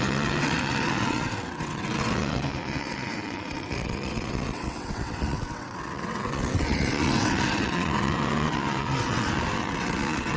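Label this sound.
truck exhaust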